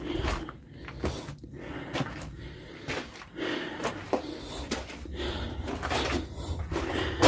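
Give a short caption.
Irregular footsteps crunching and knocking on a gravelly, rocky trail, over a low steady rumble.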